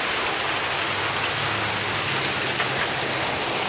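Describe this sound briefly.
Steady rain falling, an even hiss, with a few light knocks over it.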